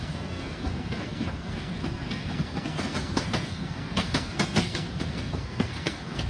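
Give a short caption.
Norfolk Southern covered hopper cars of a grain train rolling past close by: a steady low rumble of steel wheels.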